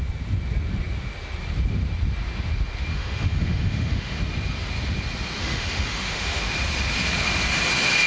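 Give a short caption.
Boeing 747-400 jet engines at takeoff power as the airliner rolls down the runway and lifts off. A high whine grows louder over a rushing roar.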